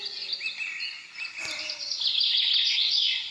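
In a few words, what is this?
bird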